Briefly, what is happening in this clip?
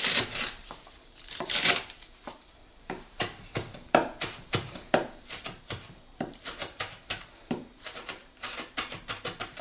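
A large kitchen knife chopping fresh coriander on a wooden chopping board in irregular knocks.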